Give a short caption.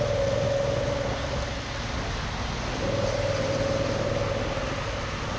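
Yamaha MT-07's parallel-twin engine running steadily on the move at moderate speed, with no hard revving, under a continuous rush of wind and road noise.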